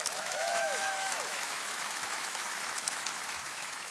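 Audience applauding steadily, with a few brief calls from the crowd in the first second and a half.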